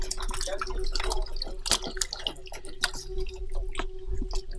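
Wet mud and water being scooped with a long-handled metal pan and tipped into a bucket: sloshing, dripping and squelching with scattered small clicks, and a few low thuds about four and a half seconds in. A steady faint hum runs underneath.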